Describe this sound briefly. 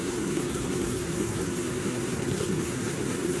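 Nissan SR20 2.0-litre four-cylinder engine running at a steady idle on a test stand.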